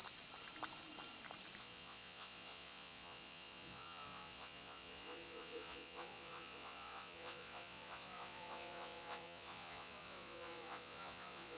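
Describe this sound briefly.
Loud, steady, high-pitched drone of insects, with a cat lapping water from a plastic bucket underneath.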